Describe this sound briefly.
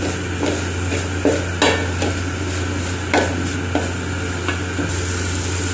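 A wooden spatula stirring and scraping food around an aluminium pan.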